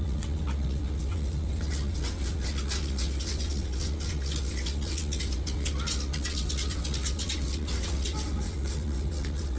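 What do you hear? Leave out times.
Light rubbing and scratching with many small ticks from painting supplies being handled: a plastic palette tray and a brush on a canvas.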